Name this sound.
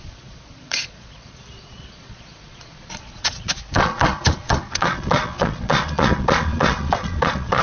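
knife chopping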